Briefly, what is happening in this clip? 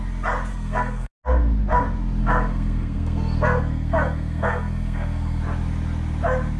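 Mercedes-AMG CLA45's turbocharged 2.0-litre four-cylinder, fitted with a catless (decat) downpipe, idling loudly in neutral with two short throttle blips, heard from inside the cabin.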